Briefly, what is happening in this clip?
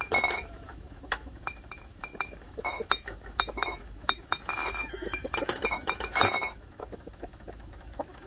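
Raw beef and sliced onion being pressed by hand into glass jars on a metal tray.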